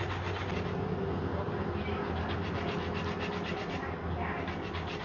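Soft fruit being grated by hand on a flat stainless-steel rasp grater: quick scraping strokes in bursts, pausing briefly twice, over a low steady hum.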